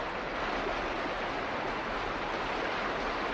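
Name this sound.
water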